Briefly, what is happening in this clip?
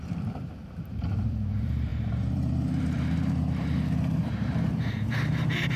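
Dodge Ram pickup's V8 engine pulling hard across a dirt field toward the listener.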